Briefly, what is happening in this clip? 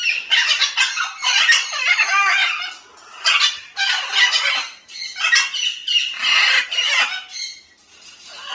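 Green-winged macaws squawking.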